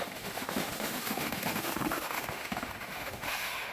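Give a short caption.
A dog shoving a round black disc over icy, crusted snow and pavement.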